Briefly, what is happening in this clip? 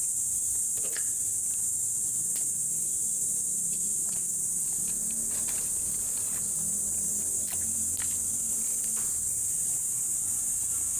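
A person eating on camera: chewing and mouth sounds with scattered short, sharp clicks and smacks, over a steady high-pitched drone.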